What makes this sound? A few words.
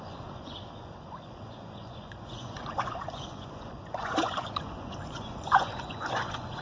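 dog splashing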